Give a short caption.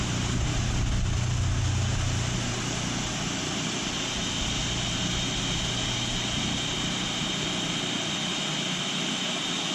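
Steady low mechanical hum of background room noise.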